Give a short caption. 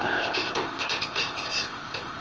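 Butter knife clicking and scraping at the joint of a metal stovepipe and its brick chimney thimble as stove-door gasket rope is packed in around the pipe.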